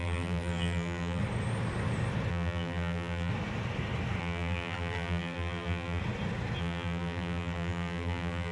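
Fire truck engine running at the scene, a steady low rumble.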